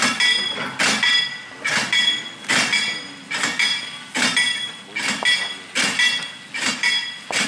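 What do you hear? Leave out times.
A rake of railway coal wagons and a brake van moving slowly.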